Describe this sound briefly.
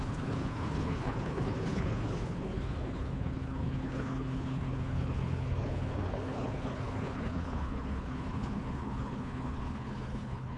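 A motor vehicle drives past on the road.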